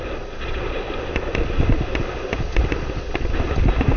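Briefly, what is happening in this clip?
Wind buffeting the camera's microphone and rough road noise while riding along a street, full of rapid crackling and knocking.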